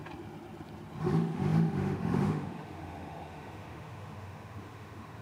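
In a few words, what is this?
car engine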